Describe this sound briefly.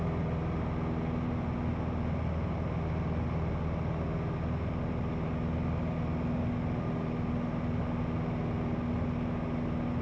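High-wing light aircraft's piston engine and propeller droning steadily in flight, heard inside the cabin, holding a constant pitch.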